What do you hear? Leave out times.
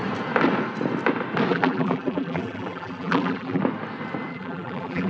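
Aerial fireworks shells bursting overhead.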